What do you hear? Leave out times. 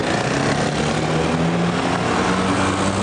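City street traffic: a steady wash of passing road vehicles and tyre noise.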